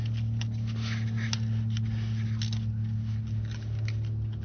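Nylon zip tie being fed through and pulled tight, a run of small irregular clicks with a brief rustle, over a steady low hum.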